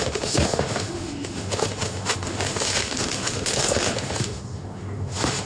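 Clear plastic sleeve pages of a trading-card binder crinkling and rustling as they are handled and turned, with scattered sharp clicks and taps.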